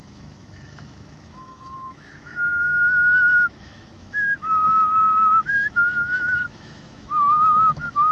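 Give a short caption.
A person whistling a slow tune in held, slightly wavering notes, over the steady low rumble of a vehicle driving on a dirt track, heard from inside the cab.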